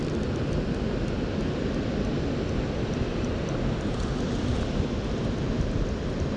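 Steady, even rush of river water on the Arno, with no distinct events.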